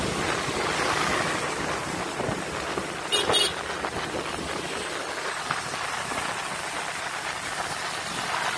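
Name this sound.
motorcycle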